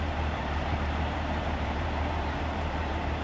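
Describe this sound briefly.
Fire engine's diesel engine idling steadily in the station bay.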